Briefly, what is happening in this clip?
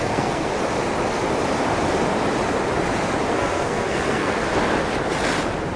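Ocean surf breaking and washing through the shallows as a steady rush of whitewater.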